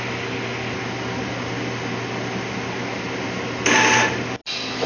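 Epson L3110 ink-tank printer running its power cleaning cycle: a steady low hum, with a louder whirring burst about four seconds in. Just after the burst the sound drops out completely for an instant.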